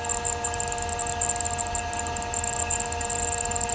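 CNC lathe running its program: a steady, fairly quiet hum with several faint, constant whining tones from the spindle and axis drives.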